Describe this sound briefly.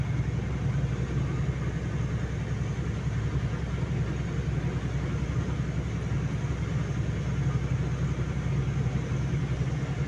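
Steady low rumble of a truck's engine and road noise heard from inside the moving cab.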